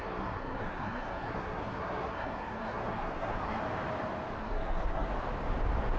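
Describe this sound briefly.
Steady road and traffic noise heard from a moving bicycle.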